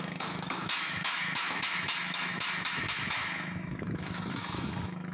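Arc welding on the bridge's steel deck: the electrode arc crackles and sputters steadily, then thins to scattered crackles about three and a half seconds in, over a steady low hum.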